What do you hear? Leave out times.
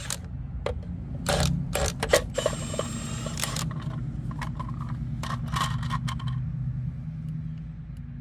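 Milwaukee cordless impact wrench driving lug nuts on a truck wheel: short bursts and metal clatter while the hubcap comes off.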